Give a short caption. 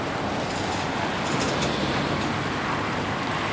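City street traffic.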